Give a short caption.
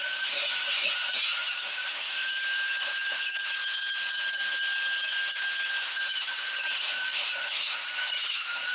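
Magnetic drill press drilling through an aluminium plate: a steady motor whine over the bit's cutting noise, the pitch dipping slightly at times under load.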